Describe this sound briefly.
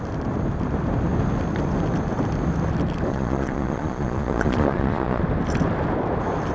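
Riding noise from a scooter.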